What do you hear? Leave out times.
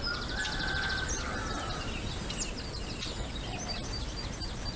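Outdoor woodland sound of several wild birds calling: scattered chirps and quick rattling trills.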